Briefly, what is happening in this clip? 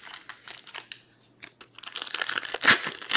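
Trading-card pack wrappers crinkling and tearing as Topps Stadium Club Chrome packs are ripped open, with cards clicking and slapping as they are handled.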